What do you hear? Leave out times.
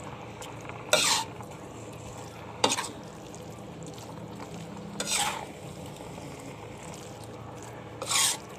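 A spatula stirring a spicy shredded filling in a metal pan.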